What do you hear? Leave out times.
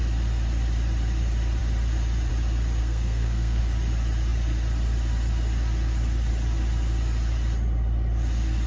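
Steady low hum with a constant hiss behind it, unchanging throughout.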